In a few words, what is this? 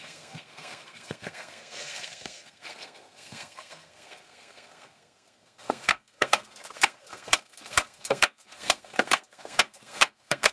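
rock digging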